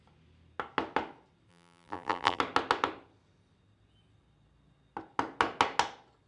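Quick runs of light strikes on a small chisel, cutting a chamfer around the edge of a drilled hole in a wooden jig. About three strikes come about a second in, a run of about eight just after two seconds, and about six more near five seconds.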